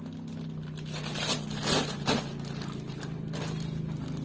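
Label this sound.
plastic bag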